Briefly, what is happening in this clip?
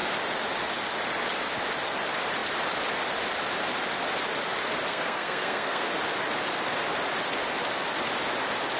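Hail and heavy rain pelting the plastic roofs of greenhouses, a steady, dense hiss that never lets up.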